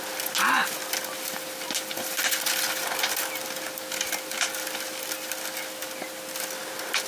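Wood cracking and snapping in irregular sharp clicks, the loudest about half a second in and again near the end.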